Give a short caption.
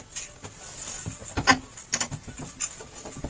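Plastic back cabinet of a Sharp slim 21-inch CRT television being handled and fitted back on, giving irregular clicks and knocks.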